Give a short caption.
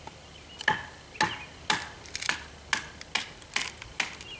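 Hardwood baton hammering the spine of a knife to split a hearth board off a basswood stick.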